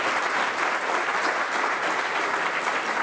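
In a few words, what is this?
applause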